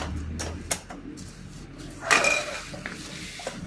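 Plastic-wrapped steel trampoline frame tubes being handled and fitted together: a few light clicks and knocks, and a short crinkling rustle of the plastic wrap about two seconds in.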